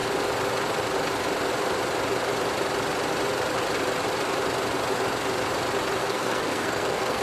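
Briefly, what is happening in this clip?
Steady mechanical whir of a film projector running, with a constant hum and hiss that does not change.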